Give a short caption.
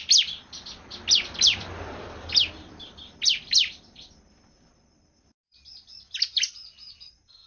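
Bar-winged prinia (ciblek) singing hard in rapid-fire bursts.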